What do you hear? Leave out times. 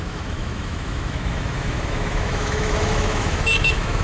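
Street traffic ambience: tuk-tuk and motorcycle engines running and passing.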